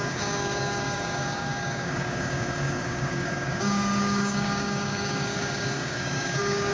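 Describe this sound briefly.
Avid CNC router's spindle running with a steady whine while its straight bit cuts an inlay pocket in end-grain wood. The pitch and level shift abruptly a few times.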